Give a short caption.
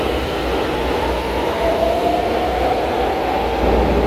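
A São Paulo Metro train pulling out of the platform and speeding up past it. The rumble of its wheels on the rails grows steadily louder.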